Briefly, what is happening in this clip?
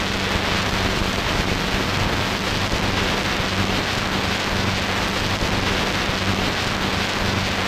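A steady rushing noise with a low hum beneath it, unchanging in level.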